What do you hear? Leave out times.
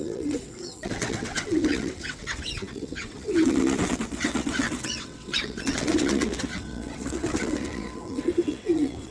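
A flock of domestic fancy pigeons cooing continuously in overlapping low, pulsing calls.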